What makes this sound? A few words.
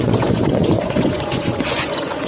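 toy truck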